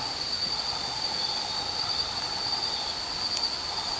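Night insects, crickets or similar, calling in a steady high-pitched chorus, with fainter broken chirping just below it.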